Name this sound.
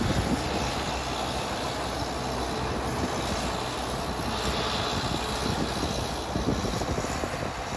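harvester engine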